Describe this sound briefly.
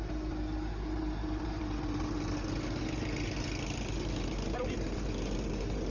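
Tractor-powered groundnut thresher running steadily.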